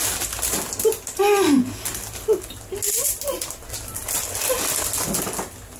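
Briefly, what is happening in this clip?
Muffled hums and short wordless vocal noises from people with their mouths full of dry water crackers, with chewing and the crinkle of the plastic cracker packets.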